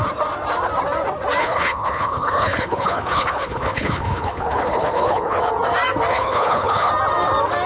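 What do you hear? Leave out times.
A flock of Lohmann Brown laying hens clucking continuously, many birds calling over one another, with scattered sharp clicks.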